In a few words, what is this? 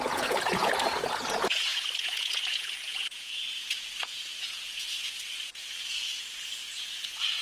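stream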